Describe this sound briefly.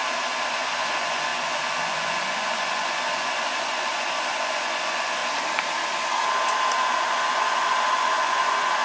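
TIG welding on steel angle iron, laying stitch welds.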